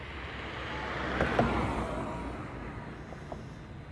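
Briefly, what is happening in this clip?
A car passing close by.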